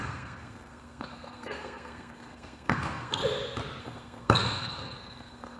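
Basketballs bouncing on a hardwood gym floor: about five irregular bounces, each echoing in the large hall. There are a couple of short high sneaker squeaks in the middle.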